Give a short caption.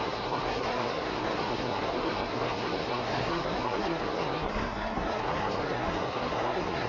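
Wind rush and road noise at cruising speed on a Honda Fireblade, with the bike's inline-four engine running steadily underneath.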